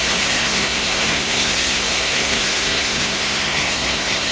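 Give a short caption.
Steady hissing of steam around Sierra Railway No. 28, a live steam locomotive standing on an air-powered turntable.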